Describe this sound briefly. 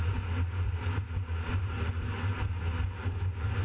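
Jet boat running at speed over choppy lake water: a steady engine and water-jet drone mixed with rushing wind and water noise on the exposed bow microphone.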